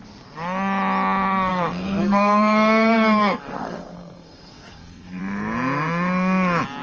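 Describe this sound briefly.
Hereford bull bellowing.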